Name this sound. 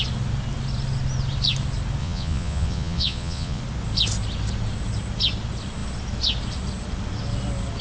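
knife, bird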